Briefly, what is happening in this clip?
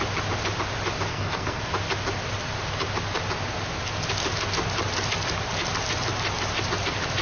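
Guinea pig chewing dry hay up close: a rapid, crisp crunching.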